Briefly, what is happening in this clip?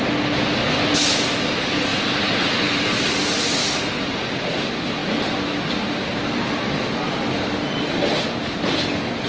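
LHB passenger coaches of an arriving Indian Railways express rolling past along the platform: a steady, loud rumble of wheels on rail.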